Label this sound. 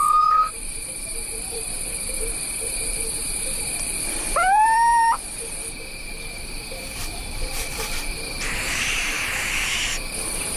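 owl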